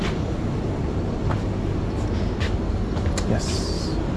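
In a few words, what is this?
room noise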